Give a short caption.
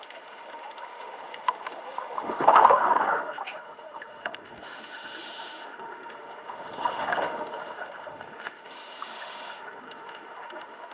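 Scuba breathing heard underwater: three gurgling bursts of exhaled bubbles from a regulator.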